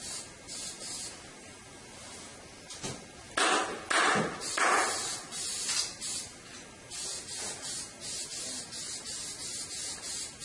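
Hands rubbing and smoothing pool table cloth down over the slate, a steady run of short scratchy strokes, with three louder strokes close together about three and a half seconds in.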